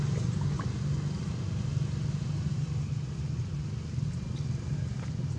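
A steady low engine hum, like a motor vehicle idling, runs under a few faint ticks.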